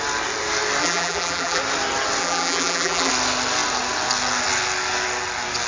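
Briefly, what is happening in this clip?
A pair of WWII bombers, a Boeing B-17 among them, flying past low in formation.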